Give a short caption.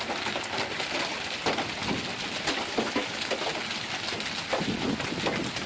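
Hail and heavy rain pelting pavement and parked cars: a dense hiss packed with many sharp ticks and knocks of hailstones striking.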